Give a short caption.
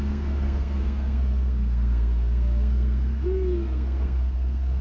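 Engine of a resort passenger cart running steadily with a strong low hum as it drives along, heard from inside its open wooden cab.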